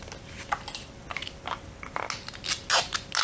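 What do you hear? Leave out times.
Rolled paper tubes being handled and pressed together, giving three short bouts of crisp paper crinkling and rustling with scattered small taps in between.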